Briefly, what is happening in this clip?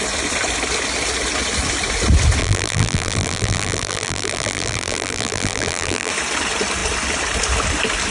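Shallow woodland stream trickling steadily.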